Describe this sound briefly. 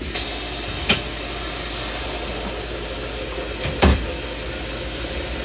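Water running from a tap into a plastic pitcher: a steady hiss whose pitch rises slowly as the pitcher fills.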